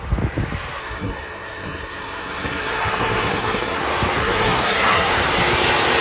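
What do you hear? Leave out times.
Airbus A340-600 on landing approach, its four Rolls-Royce Trent 500 turbofans growing steadily louder as it comes in low towards overhead. The sound is a rushing jet noise with a few steady whining tones.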